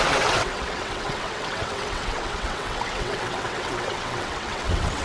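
Steady rushing of a mountain stream, dropping a little in level just under a second in, with a short low rumble near the end.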